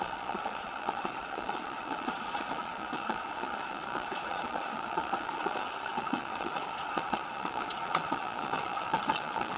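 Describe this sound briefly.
Ride noise inside a 3 ft narrow-gauge steam railway carriage on the move: a steady rumble and rattle from the wheels and bodywork, with scattered clicks and knocks.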